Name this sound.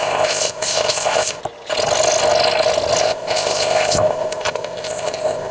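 file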